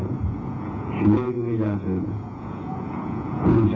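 A man's voice speaking in a slow discourse: one short phrase with falling pitch about a second in, a pause, then speech resuming near the end. Under it lies the steady hiss and faint high whine of an old videotape recording.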